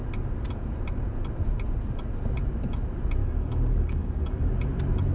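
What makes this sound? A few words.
turn signal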